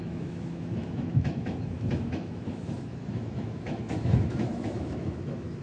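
New York City subway train running along the track, heard from inside the car: a steady rumble with the wheels clicking over rail joints, and heavier knocks about one and four seconds in.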